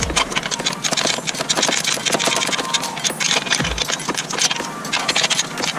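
Metal wrenches and sockets clinking and rattling against each other: a quick, irregular run of small metallic clicks.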